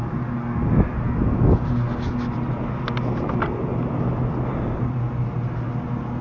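Wind rushing over the microphone of a camera on a moving bicycle, under a steady low drone. It swells louder twice, about one and one and a half seconds in, with a few faint ticks a little later.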